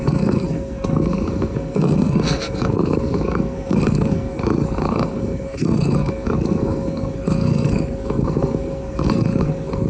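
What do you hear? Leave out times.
Domestic cat purring steadily and close up.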